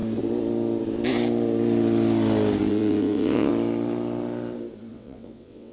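Sport motorcycle passing at speed: a steady, loud engine note that swells as it comes close and fades away after about five seconds, with a brief sharper burst from the exhaust a second in.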